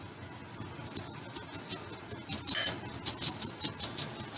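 Fine metal mesh sieve being tapped by hand to sift flour into a glass bowl: a rapid run of light metallic taps, about five a second, starting about halfway through, with one louder knock just before it.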